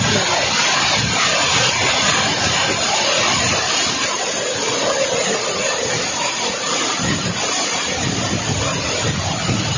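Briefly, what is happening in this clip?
Waterfall pouring down as a curtain of water, heard from behind the falls: a steady rush of falling water splashing into the pool below.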